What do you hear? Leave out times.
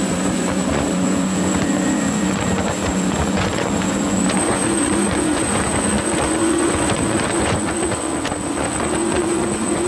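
Twin turbocharged Mercury Racing 1350 engines of a Cigarette 515 powerboat.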